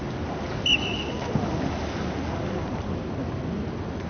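A dolphin trainer's whistle gives one short blast about a second in, a single steady high tone lasting about half a second, over a low steady background hiss.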